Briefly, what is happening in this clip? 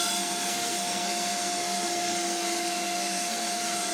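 Table-mounted wood router running at full speed while a disc is turned over its bit to mill a 3 mm deep circular recess.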